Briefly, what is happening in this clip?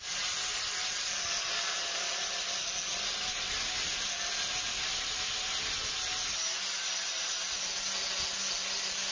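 Angle grinder fitted with a fibrous polishing wheel, buffing a stainless steel railing.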